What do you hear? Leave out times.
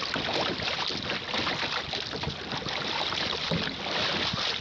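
Water splashing and slapping against the bow of a moving canoe on choppy water, a steady rush full of small crackles, with wind buffeting the microphone.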